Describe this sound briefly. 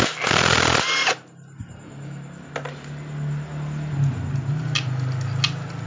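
Handling noise from a motorcycle clutch assembly being worked by hand.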